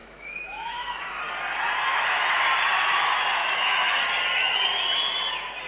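Large crowd cheering, with many voices shouting together, swelling over the first two seconds and fading away near the end.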